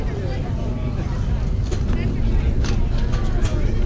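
Scattered voices of players and spectators at a youth baseball game, heard at a distance over a steady low rumble, with a few faint clicks.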